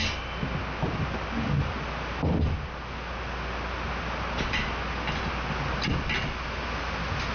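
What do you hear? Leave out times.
Metal clicks and clatters of a ratchet tie-down strap being handled and hooked into a steel E-Track rail. There are a few separate knocks.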